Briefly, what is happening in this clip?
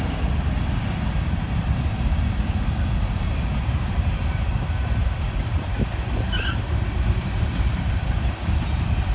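Freight train of covered grain hopper cars rolling past at a steady pace: a continuous low rumble of wheels on the rails.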